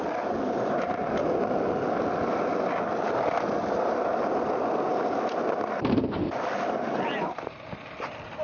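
Skateboard wheels rolling steadily over rough concrete for about six seconds, then a break and several sharp knocks and clatters as the skater bails on a set of concrete steps and the board and rider hit the ground.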